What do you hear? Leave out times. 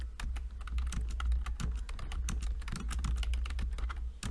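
Logitech K230 wireless membrane keyboard being touch-typed fast and without pause, at about 60 words per minute: a dense, quite loud clatter of keystrokes with a low thud under them, easing only for a moment now and then.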